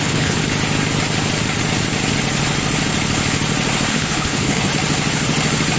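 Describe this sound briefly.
Band sawmill running steadily as a teak slab is fed through its blade: a constant machine drone under an even hiss of sawing.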